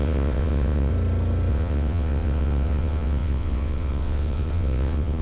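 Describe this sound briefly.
Four-wheeler (ATV) engine running.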